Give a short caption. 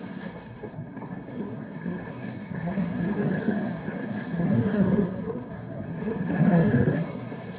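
Layered cassette tape loops playing on four Walkman-style portable cassette players, mixed through a small mixer.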